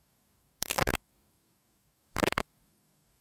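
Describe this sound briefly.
Bursts of static hiss from a blank stretch of VHS videotape.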